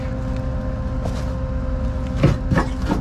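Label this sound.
welder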